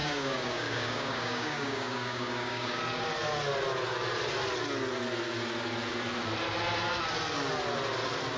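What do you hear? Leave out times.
Grand Prix racing motorcycles at full throttle down the straight. Their engine pitch climbs through each gear and drops back at every upshift, several bikes overlapping.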